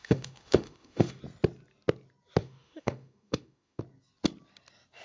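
About ten sharp knocks in a steady rhythm, a little over two a second, as something hard is struck over and over in a test of whether it breaks.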